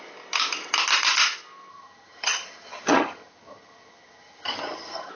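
Small metal mesh strainer of chopped onion clinking and scraping against a bowl as the onion is pressed to squeeze out the water: a quick run of clicks about half a second in, then two single knocks, the second the loudest, near the middle.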